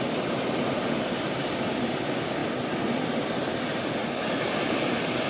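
Hot-air balloon's propane burner firing in one long, loud, steady burn.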